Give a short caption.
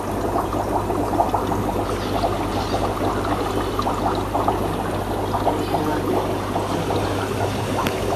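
Aquarium sponge filter bubbling: a steady, dense trickle of small bubble pops in the water, over a steady low hum.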